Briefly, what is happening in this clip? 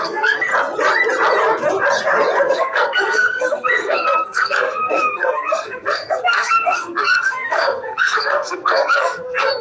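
Many shelter dogs barking at once, a dense, continuous din with no pause.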